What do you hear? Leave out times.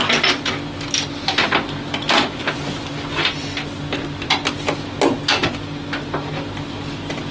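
Scattered small clicks, knocks and rattles of wire ends and tools being handled at the screw terminals of a Victron MPPT solar charge controller, over a steady low hum.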